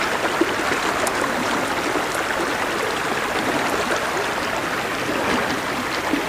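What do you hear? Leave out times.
Small shallow river running steadily over its bed, a continuous rush of water with a few faint ticks.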